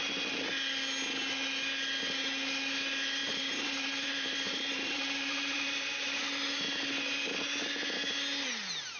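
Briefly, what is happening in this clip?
Electric hand mixer running at a steady speed, its beaters beating cake batter in a bowl, with occasional knocks as they hit the bowl.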